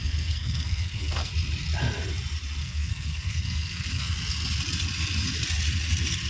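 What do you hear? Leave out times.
Battery-powered toy train running around a plastic track: a steady whirring rattle from its small motor, gears and wheels.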